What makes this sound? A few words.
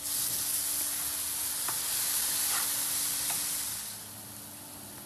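frying food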